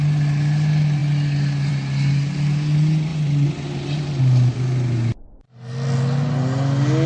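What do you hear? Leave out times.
SUV engine pulling hard at steady high revs through soft dune sand.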